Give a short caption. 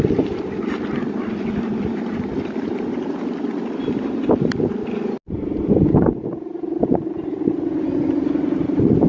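Steady droning hum from the guangan, the humming bow fitted across the top of a large Balinese bebean kite flying overhead, its pitch wavering slowly as the wind changes. Gusts of wind buffet the microphone throughout.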